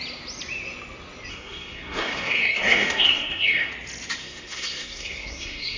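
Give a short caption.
Birds singing.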